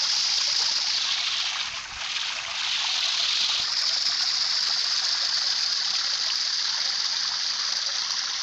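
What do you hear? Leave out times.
Water running steadily with a constant rushing hiss.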